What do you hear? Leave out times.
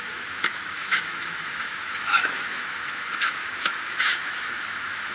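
Tennis rally on a clay court.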